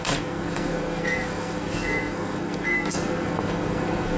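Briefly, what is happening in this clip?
Cleaning a glass table.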